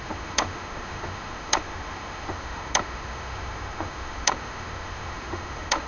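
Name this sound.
clicking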